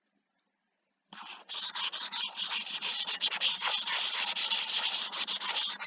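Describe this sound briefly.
Stylus scrubbed rapidly back and forth on a pen tablet while erasing handwriting, a dense scratchy rubbing made of many quick strokes.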